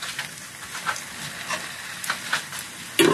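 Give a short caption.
Buckwheat and chive pancake sizzling and crackling as it fries in a nonstick pan.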